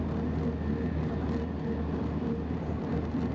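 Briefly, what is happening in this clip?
Tokaido Shinkansen Nozomi bullet train running, heard from inside the passenger car.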